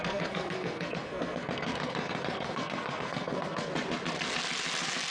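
Ground fireworks going off: a rapid string of sharp reports, many a second, gives way about four seconds in to a loud steady hiss of spark fountains.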